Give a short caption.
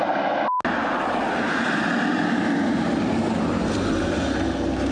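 BMW M240i's B58 turbocharged straight-six running while the car is under way.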